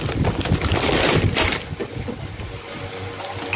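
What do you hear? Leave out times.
Snacks poured from crinkly plastic snack bags onto a plate.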